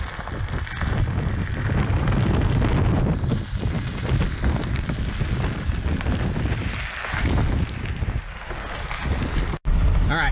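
Wind gusting on the microphone, a rumbling noise that rises and falls. Near the end it cuts abruptly to the inside of a car driving on a dirt road, with steady engine and road noise.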